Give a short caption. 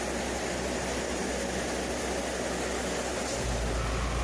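Iwata Eclipse airbrush with a .5 mm needle setup hissing steadily as it sprays.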